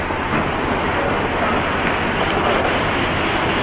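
Steady outdoor background noise, an even hiss like wind on the microphone, with a faint low hum underneath.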